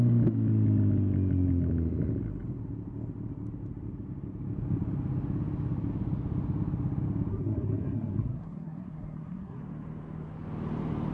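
Kawasaki Z900's inline-four engine through an Akrapovic carbon full exhaust system, its pitch falling as the bike slows, then running low and uneven at low revs. It settles to a steadier idle about eight and a half seconds in, and the level rises again near the end.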